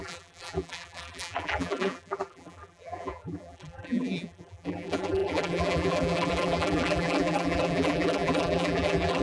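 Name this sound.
sewing machine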